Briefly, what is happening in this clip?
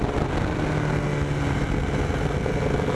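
Kawasaki ZX-10R inline-four engine heard from on board.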